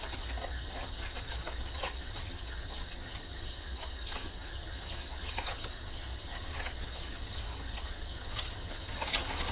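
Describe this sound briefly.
Steady, high-pitched drone of an insect chorus, crickets or cicadas, running unbroken.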